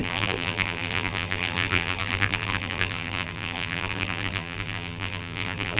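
Hooves of several horses clattering on stony ground as a group of riders moves along, a dense, irregular patter of many hoofbeats.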